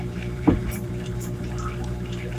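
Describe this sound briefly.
Coloured pencil scratching on notebook paper in faint, irregular short strokes over a steady low hum.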